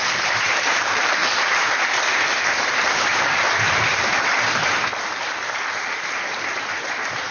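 Audience applauding: the clapping starts suddenly, stays strong for about six seconds, then thins out and fades near the end.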